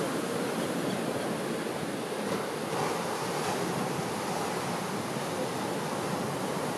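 Surf of a storm swell (ressaca) breaking on a sand beach: a continuous wash of waves.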